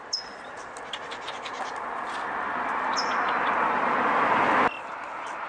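A noise that swells steadily louder and then cuts off suddenly about four and a half seconds in, with three short, high, falling bird chirps spread through it.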